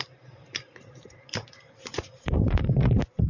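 Handling noise from the phone being moved: a few light clicks and knocks, then two loud, low, rubbing scrapes on the microphone near the end.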